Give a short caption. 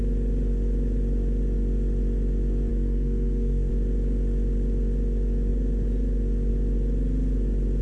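Workshop machinery running steadily: a loud, unchanging motor drone with a deep hum and several steady tones above it.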